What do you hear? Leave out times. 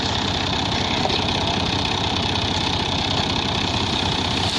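Fiat 480 tractor's three-cylinder diesel engine running steadily while driving a wheat thresher through its PTO shaft, the engine and thresher blending into one steady mechanical din.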